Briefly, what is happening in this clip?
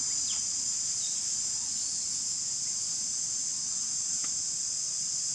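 Insect chorus, a steady high-pitched drone without a break, with a few faint clicks over it.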